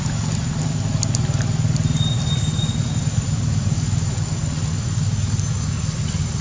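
A steady low mechanical hum, like a motor running, with a faint high steady whine above it and a few light clicks.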